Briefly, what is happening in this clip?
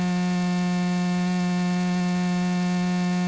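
Loud, steady electrical hum at one fixed pitch with a row of even overtones. It shows no change at all, as from the cockpit intercom or recording feed rather than the engine.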